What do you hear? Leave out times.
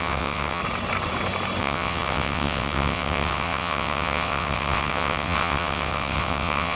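Steady engine and road noise from a vehicle driving along a road.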